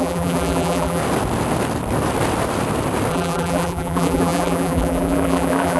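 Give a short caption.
Motorcycle engine running under way, heard from the bike itself. Its note is steady but steps in pitch a few times.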